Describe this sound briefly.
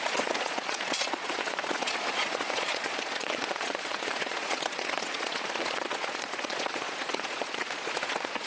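Steady rain pattering on a tent's fly sheet, heard from inside the tent as a dense, even hiss of countless small drop taps.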